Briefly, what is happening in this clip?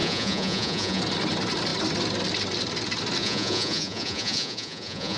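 Old farm tractor's engine running steadily while the tractor drives over a rough dirt track.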